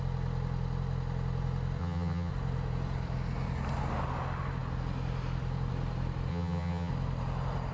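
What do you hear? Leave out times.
Motorcycle engine running at a steady speed while riding.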